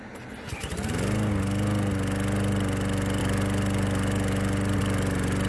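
Small gasoline engine on a walk-behind push mower, spun up by a cordless drill on its top instead of the pull cord. It catches with a rising pitch about a second in, then runs at a steady speed.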